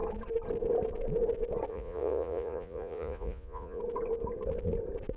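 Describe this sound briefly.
Underwater sound of a swimming pool picked up by a submerged camera: muffled water rumble and gurgling under a steady hum.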